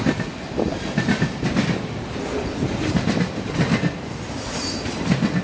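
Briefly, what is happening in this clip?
CN freight train of autorack cars rolling past, the wheels clacking over the rail joints in a steady run of repeated thumps under a continuous rolling rumble.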